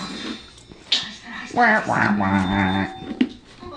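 A man's voice, speaking or vocalising in a drawn-out way, with a short click about a second in.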